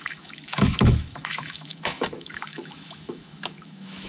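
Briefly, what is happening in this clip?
Kayak paddling: paddle blades dipping and splashing in the water, with water dripping, and a few knocks against the plastic kayak.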